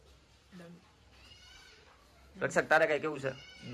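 Voices: a faint high-pitched voice in the middle, then a man's loud voice with a wavering pitch for over a second near the end.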